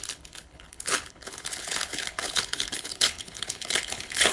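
Foil-lined Illusions basketball card pack being torn open and its wrapper pulled apart by hand: a dense run of sharp crinkles and crackles, loudest near the end.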